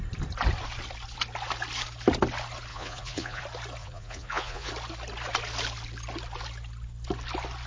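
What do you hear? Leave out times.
Water sloshing and splashing in a shallow plastic tub as a dog stands in it and a hand scoops and rubs water over its coat.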